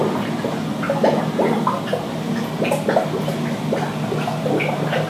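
Aquarium water bubbling and trickling in small, irregular blips over a steady low hum from the tank's submerged filter pump.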